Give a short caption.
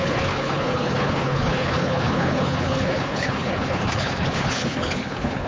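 A steady engine hum with a constant, slightly wavering whine.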